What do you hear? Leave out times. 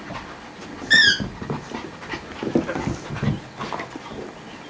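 A Border collie and a papillon playing.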